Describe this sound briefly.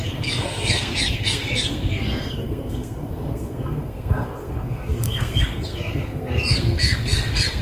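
Small birds chirping in fast, repeated trilling runs, over a steady low rumble.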